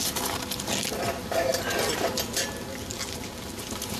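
Scattered sharp clicks and rustling of clothing and gear being handled, densest in the first two and a half seconds, with brief faint voices.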